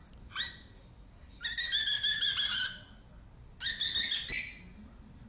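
African grey parrot making very high-pitched squeaky calls: two short chirps, then two quick runs of warbling notes about a second long each, the second with a few sharp clicks.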